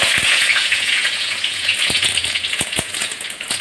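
Panch phoron seeds sizzling and crackling in hot oil in an aluminium kadai, a steady hiss scattered with sharp little pops. The sizzle eases off a little toward the end.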